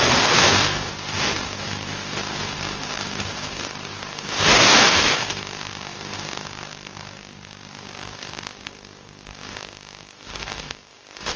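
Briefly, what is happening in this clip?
Static hiss from an analog 5.8 GHz FPV video link's audio channel, over a steady low electrical hum.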